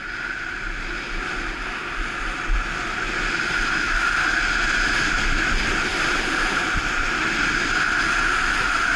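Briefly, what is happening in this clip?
Skis sliding and carving on packed snow, with wind rushing over the camera's microphone. The noise dips a couple of times early on.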